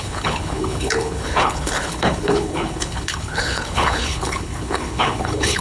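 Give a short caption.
Two people eating stir-fried instant noodles with chopsticks: close-up chewing and mouth noises, with many short sharp clicks scattered throughout.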